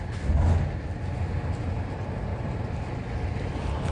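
A low, steady rumble of outdoor background noise, with a brief louder swell about half a second in.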